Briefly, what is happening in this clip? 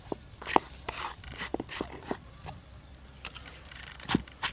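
Wooden pestle pounding in a wooden mortar.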